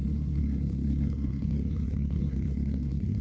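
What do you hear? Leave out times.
Suzuki GSX-R750 inline-four engine running under way.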